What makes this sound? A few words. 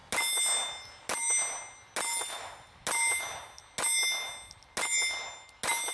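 pistol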